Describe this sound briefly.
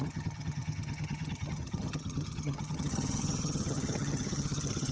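Rotax 600 single-cylinder four-stroke engine of a flat track motorcycle idling with distinct, evenly spaced firing pulses.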